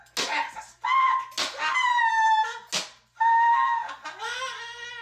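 Three sharp smacks of bat blows, each followed by a high-pitched scream; the last scream is long and wavering.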